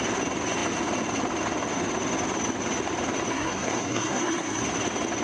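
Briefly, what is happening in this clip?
Helicopter rotor chopping in a constant fast rhythm as it hovers with a slung load, heard through the windshield of a car, with a steady high whine over it.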